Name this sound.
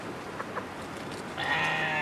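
farm animal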